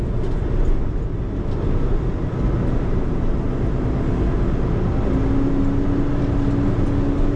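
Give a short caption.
Semi truck's diesel engine running as the truck is driven slowly, heard from inside the cab: a steady low drone.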